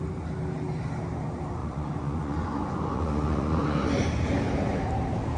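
A motor vehicle driving past, its noise swelling to its loudest about three and a half seconds in and then fading, over a steady low engine hum.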